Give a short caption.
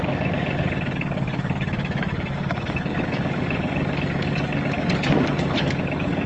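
Kubota compact tractor's diesel engine running steadily while its front-end loader works.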